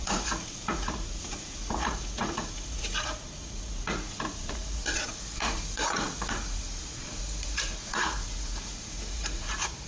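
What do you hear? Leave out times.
Metal spoon stirring and scraping spiced mashed-potato stuffing in a kadhai on the heat, with irregular sharp clinks against the pan over a faint sizzle.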